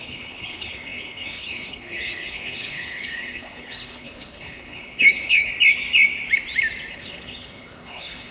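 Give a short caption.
Birds chirping.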